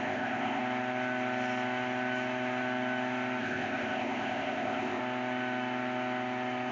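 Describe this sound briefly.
Small engine of a tea harvester running steadily.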